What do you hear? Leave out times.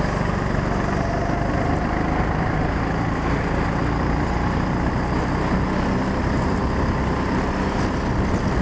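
Go-kart engine running under throttle, heard close up from the kart itself.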